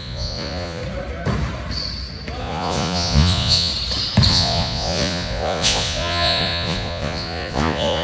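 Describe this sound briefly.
Basketball game in a large gym: a ball bouncing on the hardwood court in scattered sharp knocks, with players' and spectators' voices carrying and echoing in the hall.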